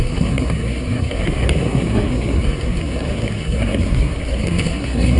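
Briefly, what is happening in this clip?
Mountain bike riding fast over a dirt track: wind buffeting the microphone over the rumble of knobby tyres on packed dirt and gravel, with a few small clicks and rattles from the bike.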